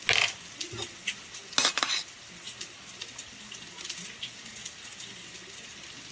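Handling of a baking powder can and a metal spoon over a stainless steel mixing bowl. There is a sharp click about half a second in and a short clatter a second and a half later, then faint small scrapes and ticks as baking powder is spooned out.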